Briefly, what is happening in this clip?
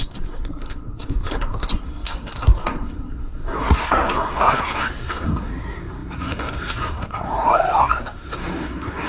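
Hands working on metal parts and air-line fittings inside a machine: many short clicks and knocks over a steady low rumble.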